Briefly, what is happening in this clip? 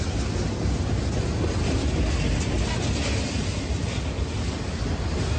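Freight train cars (autoracks) rolling past close by: a steady rumble and rattle of wheels on rail.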